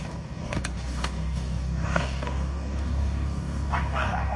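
Steady low engine hum, with a few faint clicks over it, that cuts off suddenly near the end.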